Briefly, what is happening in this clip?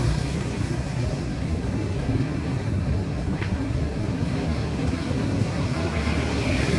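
Street traffic.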